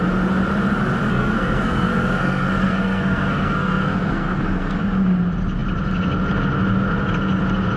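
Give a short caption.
Street stock race car's V8 engine running hard at racing speed, a steady loud drone that wavers only slightly in pitch with the throttle.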